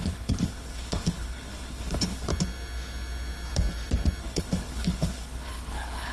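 Computer keyboard keys typed one at a time, about a dozen slow, irregular clicks with pauses between them; two louder strokes come close together about four seconds in.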